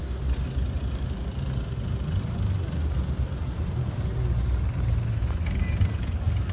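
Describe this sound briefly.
Motorboat engine running with a steady low rumble as the boat moves over the water, mixed with wind buffeting the microphone.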